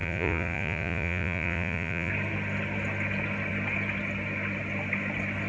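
Reef aquarium sump equipment running: the steady electrical hum of the pumps and protein skimmers under a continuous wash of moving water.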